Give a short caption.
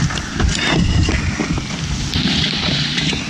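Leather hiking boots being pulled on and laced: scattered light clicks and rustles of the laces and boot leather over a steady low rumble.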